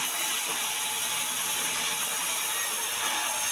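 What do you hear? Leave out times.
Sawmill band saw running and cutting a sengon log lengthwise into boards: a steady, loud noise of the blade running through the wood.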